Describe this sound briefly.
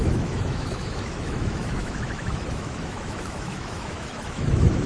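Steady rain falling.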